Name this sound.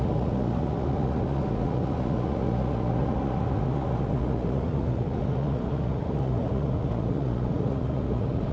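ATV engine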